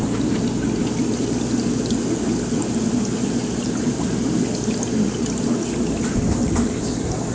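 Aquarium aeration: streams of air bubbles rising and breaking at the water surface of tropical fish tanks, a steady bubbling and splashing over a steady low hum.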